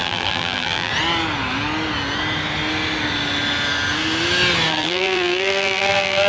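Motor and propeller of an E-flite QQ Edge radio-controlled aerobatic model plane in flight, a steady droning pitch that wobbles up and down, then rises and gets louder about four and a half seconds in.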